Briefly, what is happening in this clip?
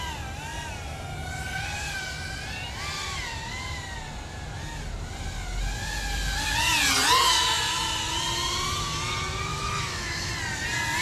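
GEPRC Cinelog 35 cinewhoop FPV quadcopter flying, its motors and propellers whining and sliding up and down in pitch with the throttle.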